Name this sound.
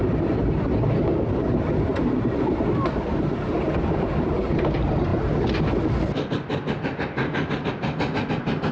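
steam locomotive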